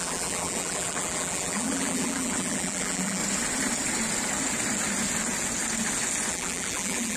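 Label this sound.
rain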